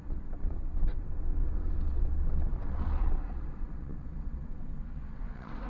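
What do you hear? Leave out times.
Car cabin noise while driving on a city street.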